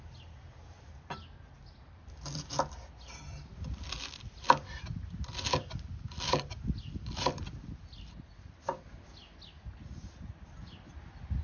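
A chef's knife chopping fresh green herb stems on a thick wooden cutting board: an uneven run of sharp knife strikes on the wood about two seconds in, lasting several seconds, then a few more strikes near the end.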